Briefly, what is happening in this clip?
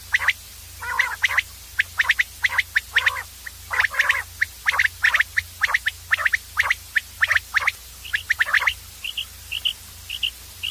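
Common quail calling.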